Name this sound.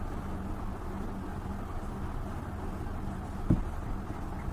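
background rumble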